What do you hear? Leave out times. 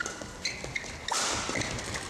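Badminton doubles rally: sharp racket strikes on the shuttlecock and short shoe squeaks on the court floor.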